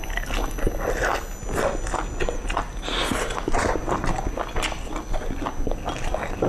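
A person biting into and chewing a crispy fried pastry close to a clip-on microphone: irregular crackly crunches with wet mouth sounds in between.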